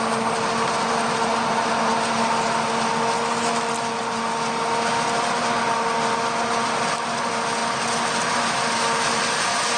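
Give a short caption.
Claas Jaguar 950 self-propelled forage harvester chopping maize, running with a steady high whine over a loud rush of machinery, the John Deere tractor and silage trailer running alongside. It grows louder as the machines come closer.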